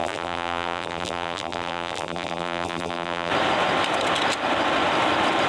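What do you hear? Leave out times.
Wood campfire burning close by: a steady hiss with irregular crackles and sharp pops.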